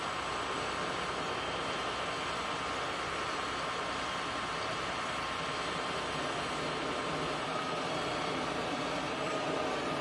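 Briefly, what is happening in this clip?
Vehicle engine hum and road noise heard from inside a car driving on a snow-covered road.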